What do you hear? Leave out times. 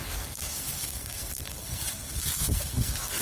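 Handling noise from a phone held against a jacket.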